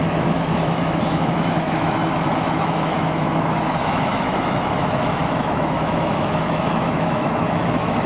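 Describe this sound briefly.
Caterpillar D8K crawler tractor's diesel engine running steadily under load as it hauls a 463G hydraulic scraper full of topsoil, a constant heavy drone with a fixed pitch.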